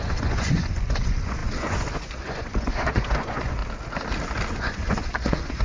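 Mountain bike descending a dirt singletrack, heard from an action camera on the bike or rider: a steady rumble of wind buffeting the microphone and tyres rolling over dirt and leaves, broken by frequent sharp knocks and rattles as the bike hits roots and bumps.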